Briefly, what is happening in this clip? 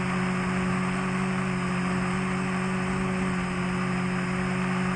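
QAV210 quadcopter's brushless motors and propellers start suddenly and hum steadily at idle while the quad sits on the grass.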